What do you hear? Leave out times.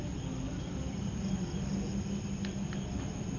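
A few faint clicks of a Samsung keypad phone's buttons being pressed, over a steady high-pitched tone and a low hum.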